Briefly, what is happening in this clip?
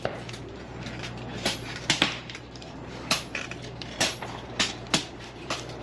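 PCP air rifles firing along a benchrest line.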